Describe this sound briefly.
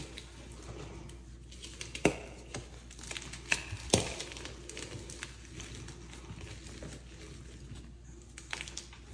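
Soft reformed chalk blocks crushed and crumbled by hand.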